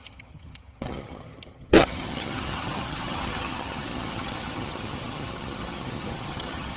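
A single sharp firecracker bang about one and a half seconds in. It is followed by a steady hiss, with faint crackles of fireworks going off around the neighbourhood.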